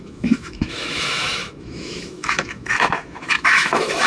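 Cardstock paper craft box being handled on a wooden table: a soft paper rustle about a second in, then several light taps and clicks as the lid is set down and the panels are touched.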